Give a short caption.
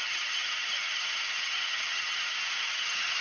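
Milling machine spindle running with a steady whir while a center drill is fed into a metal wheel hub.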